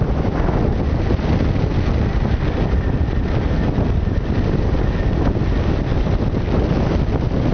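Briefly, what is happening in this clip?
Wind rushing over the microphone of a camera on a moving motorcycle, a loud steady buffeting that covers the engine.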